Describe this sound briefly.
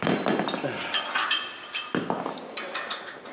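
Metallic clinks and clanks of iron barbell plates and a spring clip collar being handled on a loaded bar, with a scattering of sharper knocks.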